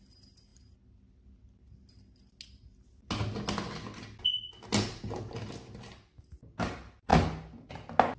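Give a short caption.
Aluminium makeup train case being handled: a thunk as it is set down on a wooden table.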